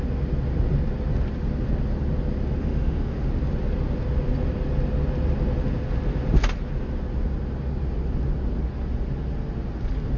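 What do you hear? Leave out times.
Car driving on a city road, heard from inside the cabin.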